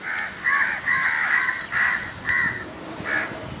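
Birds calling: a run of about ten short, harsh calls, bunched close together in the first half and more spaced out toward the end.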